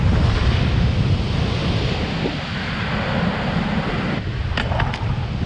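Wind buffeting the microphone over the steady wash of breaking surf. A few sharp clicks come near the end.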